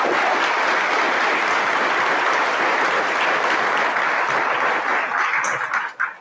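Audience applauding: a dense patter of many hands clapping that thins out about five and a half seconds in to a few last separate claps, then stops.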